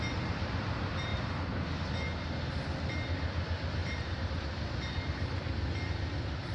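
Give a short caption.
Amtrak GE Genesis diesel-electric locomotives of the California Zephyr running, a loud, steady engine sound.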